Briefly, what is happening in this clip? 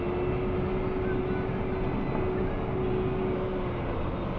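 JCB Fastrac 3230 Xtra tractor's diesel engine running under way, heard from inside the cab.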